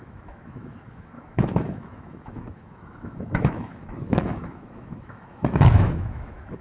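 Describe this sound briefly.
Fireworks salute: aerial shells bursting in irregular booms, some singly and some in quick clusters of pops.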